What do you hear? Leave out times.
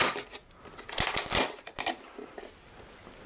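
Cardboard box flaps and packing inside being pulled open and handled: a run of rustling, scraping and crinkling noises.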